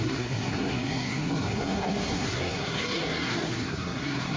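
Several race cars' engines running together at speed, their overlapping engine notes rising and falling as the cars accelerate and lift.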